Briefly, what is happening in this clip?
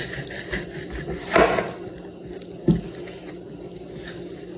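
Kitchen knife cutting through an apple, with a few sharp knocks of the blade and fruit against the counter.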